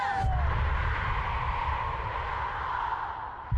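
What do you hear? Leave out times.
A group of people cheering.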